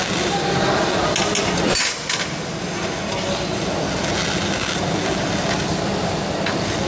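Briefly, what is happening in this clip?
A few sharp metallic clinks at irregular moments.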